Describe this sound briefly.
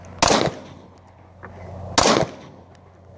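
Handgun shots fired at a Texas star steel target.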